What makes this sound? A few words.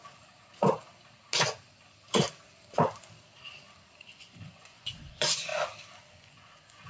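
spatula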